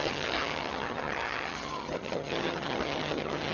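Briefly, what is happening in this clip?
Rapid small-arms gunfire.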